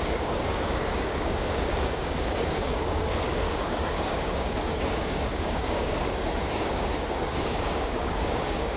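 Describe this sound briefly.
Long express train's passenger coaches rushing past at high speed: a loud, steady rush and rumble of wheels on rail, with a rapid clickety-clack of wheels running over rail joints.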